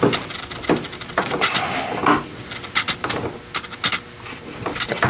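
Irregular light clicks and knocks of metal parts being moved by hand, with one sharper knock a little past two seconds in. These are transmission and drive parts being worked to line up the bolt holes and splines during installation.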